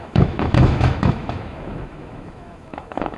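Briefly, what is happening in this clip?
Aerial firework shells bursting.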